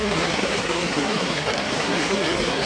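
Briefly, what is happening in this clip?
Motorcycle cruising steadily along a road: a constant, unbroken drone of engine and wind noise.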